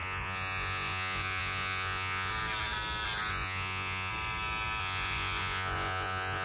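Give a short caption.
Electric pet grooming clippers buzzing steadily while trimming the fur between a dog's paw pads.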